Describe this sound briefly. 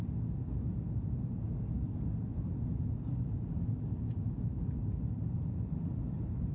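Steady low rumble of an Airbus A330's jet engines and rushing air, heard inside the passenger cabin during the climb after takeoff.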